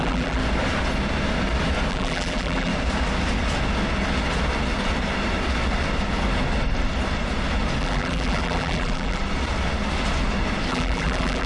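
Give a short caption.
Train on the tracks: a loud, steady running noise of wheels on rails, with a constant hum of several steady notes underneath.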